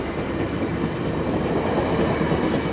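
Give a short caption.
Rocky Mountaineer passenger coaches rolling past on steel wheels: a steady rumble that swells and eases as the cars go by.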